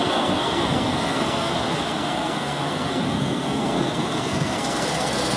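Airbus A320neo's twin turbofan engines at takeoff power during the takeoff roll: a steady, loud jet roar.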